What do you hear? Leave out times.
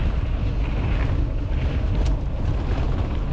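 Steady wind noise buffeting a GoPro's microphone as a mountain bike is ridden, a dense rushing with most of its weight in a low rumble.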